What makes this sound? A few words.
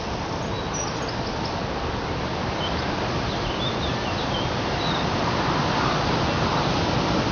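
wind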